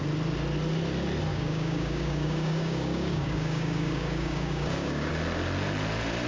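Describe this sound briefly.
Yamaha four-stroke single-cylinder dirt bike engine running on a chassis dyno, holding a steady speed.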